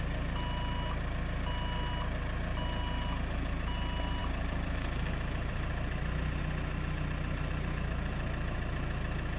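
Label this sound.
telehandler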